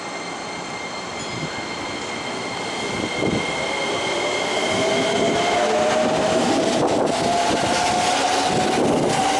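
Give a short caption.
JR East 205 series electric commuter train pulling away from a station platform. Its motors whine, rising in pitch as it picks up speed, over the clicking of wheels on the rails. The sound grows loud as the cars pass close by.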